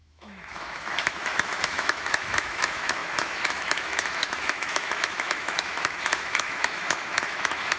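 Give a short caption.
A brief hush.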